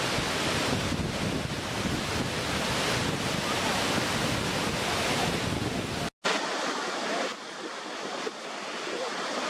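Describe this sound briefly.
Steady, full rush of a waterfall cascading over rock.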